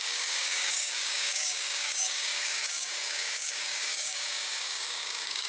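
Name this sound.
angle grinder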